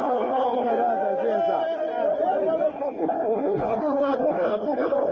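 A group of people talking loudly over one another: lively, overlapping crowd chatter with no single voice standing out.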